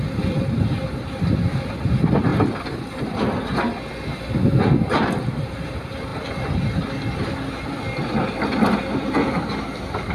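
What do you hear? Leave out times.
Sumitomo hydraulic excavator's diesel engine running steadily under load, with repeated sharp clanks and knocks as the bucket digs and moves soil.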